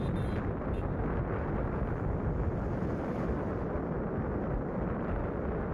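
Heavy wind rushing over the microphone of a motorcycle in motion: a loud, steady roar of wind and road noise.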